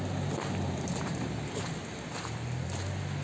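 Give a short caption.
City street sound heard while walking: scattered sharp clicks and steps on wet pavement, voices of passers-by, and traffic.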